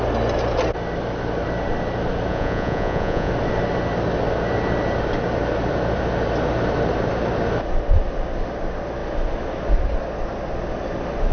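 Steady, loud machine-like whooshing noise. Faint short beeps repeat during the first few seconds, and the upper part of the noise drops away about eight seconds in.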